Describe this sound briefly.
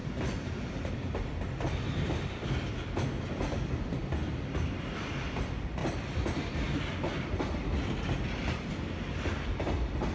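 Container flatcars of a departing freight train rolling past, their wheels clicking over the rail joints over a steady rumble. The clicks come faster and louder as the train gathers speed.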